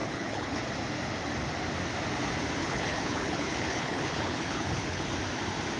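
A muddy river in flood rushing past concrete causeway blocks: a steady, unbroken noise of turbulent water.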